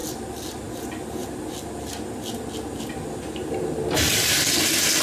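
Rockwell 6S safety razor scraping through lathered stubble in short, faint strokes. About four seconds in, the sink tap is turned on and water runs, much louder than the strokes.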